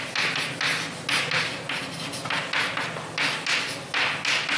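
Handwriting on a board: a steady run of sharp taps and short scratches, about three a second, as pen strokes meet the surface.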